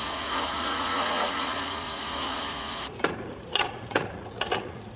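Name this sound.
ATV engine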